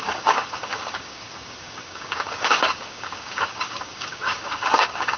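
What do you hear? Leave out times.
A paper envelope being torn open and handled: crinkling and tearing.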